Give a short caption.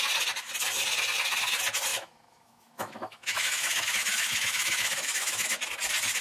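Sandpaper rubbed by hand in quick back-and-forth strokes over the stainless steel handle parts of a Zero Tolerance 0560 folding knife, smoothing rough edges and the jimping.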